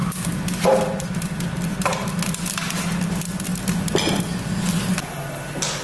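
Scattered sharp knocks and clinks, a few of them ringing briefly, over a steady low hum that stops about four and a half seconds in.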